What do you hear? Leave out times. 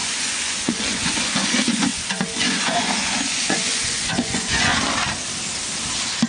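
A metal ladle stirring and scraping around a large metal pot of chopped tomatoes, mint and coriander frying in oil and ghee, over a steady sizzle. The ladle knocks against the pot a few times.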